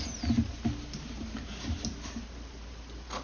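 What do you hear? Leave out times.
Charcoal pencil working on drawing paper: faint scratchy strokes.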